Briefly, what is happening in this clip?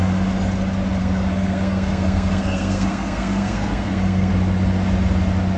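Heavy earthmoving machine's diesel engine running steadily at an even pitch, with a few faint clicks.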